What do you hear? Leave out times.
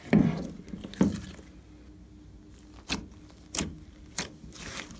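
Glossy slime being squeezed, stretched and folded by hand, giving irregular wet clicks, pops and squelches.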